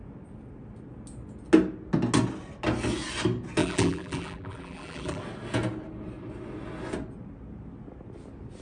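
Metal wire rack sliding along its rails in a metal-lined cabinet, starting with a sharp knock about one and a half seconds in. Rattling knocks and scraping follow for about five and a half seconds, then stop.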